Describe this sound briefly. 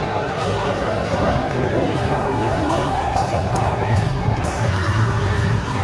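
Basketball being dribbled and bounced on a hardwood gym court during a game, mixed with players' and onlookers' voices, in an echoing hall.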